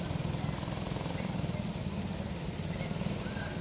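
Small go-kart engines running as karts lap the track, a steady low buzzing drone.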